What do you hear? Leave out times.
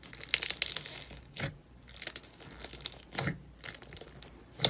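Hands pressing and squeezing thick slime, giving irregular crackling and popping clicks as air pockets burst.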